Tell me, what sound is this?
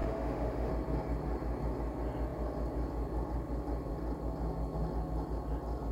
Sound effects > Other mechanisms, engines, machines
CMPTDriv PC Turns On, Running, Turns Off Nicholas Judy TDC
A PC turning on, running and turns off.
pc, Phone-recording, run, turn-off, turn-on